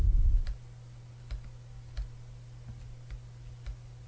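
Pen stylus tapping and scratching on a tablet screen during handwriting: light, irregular clicks about once or twice a second, over a steady low electrical hum, with a brief low rumble at the start.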